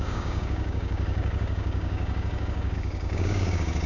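Royal Enfield Interceptor 650's parallel-twin engine running at low revs with a steady low throb as the bike rolls slowly along a dirt trail. The engine gets slightly louder about three seconds in.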